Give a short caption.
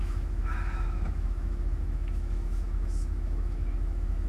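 Steady low rumble of a long-distance coach bus, heard from inside the passenger cabin, with a constant hum over it.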